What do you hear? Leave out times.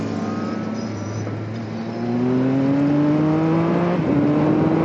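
Motorcycle engine pulling on the move, its pitch rising under acceleration and dropping back several times, over steady wind rush.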